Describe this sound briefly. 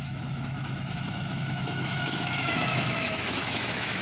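A diesel-hauled passenger train running through: a low engine hum as the locomotive comes up.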